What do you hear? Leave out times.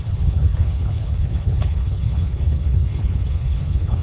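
Forest insects shrilling steadily at a high pitch.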